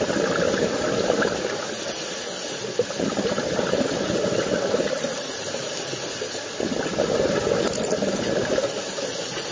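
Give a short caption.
A scuba diver's breathing heard underwater.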